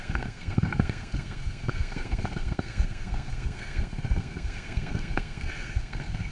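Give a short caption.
Mountain bike riding on a dirt singletrack: tyres rolling on the dirt, the bike rattling with many small, irregular knocks over bumps, and wind rumbling on the handlebar-mounted camera's microphone.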